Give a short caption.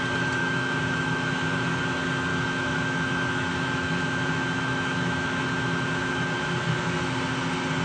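Bee vacuum running steadily, air rushing through its corrugated hose as it sucks honey bees off the comb, with a steady high whine from the motor.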